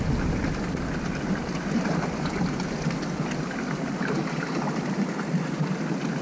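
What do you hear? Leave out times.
Steady wind and sea-water noise aboard a drifting fishing boat, a fizzing, rain-like hiss with small ticks.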